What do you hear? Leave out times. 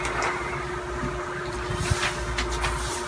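Large paper posters rustling and crinkling in several bursts as one sheet is lifted away and the poster beneath is smoothed flat. A steady faint hum runs underneath.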